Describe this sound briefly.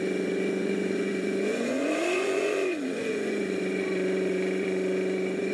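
Car engine held at steady high revs during a burnout.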